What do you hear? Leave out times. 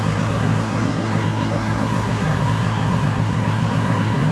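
John Deere utility tractor's diesel engine running steadily at a moderate speed as the tractor drives with a loader load.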